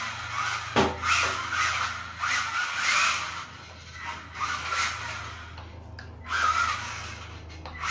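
Kyosho Mini-Z AWD radio-control car's small electric motor whining up and down in repeated throttle bursts, with its tyres skidding across smooth floor tiles as it drifts.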